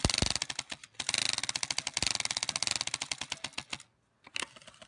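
A playing card clipped to a bicycle's rear frame stay with a clothespin, slapped by the spokes of the turning rear wheel: a fast run of clicks that slows and stops about four seconds in, with a short burst of clicks near the end.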